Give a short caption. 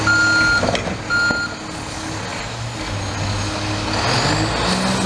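Automated side-loading refuse truck backing up.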